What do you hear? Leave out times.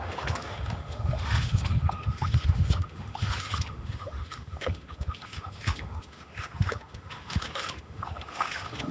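Shallow seawater on a tidal mudflat trickling and splashing, with many short wet clicks and splashes, and bursts of low rumble.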